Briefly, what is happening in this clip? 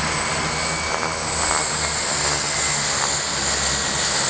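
De Havilland Canada DHC-6 Twin Otter's two turboprop engines as the ski-equipped plane lands.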